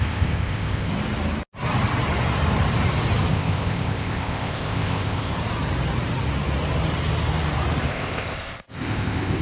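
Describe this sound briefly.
City road traffic: cars passing on a busy multi-lane street, a steady loud noise with a heavy low rumble.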